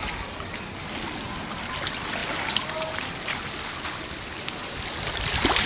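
Shallow seawater lapping and trickling among rocks at the shoreline, with a low wind rumble on the microphone. A brief louder rush of noise comes near the end.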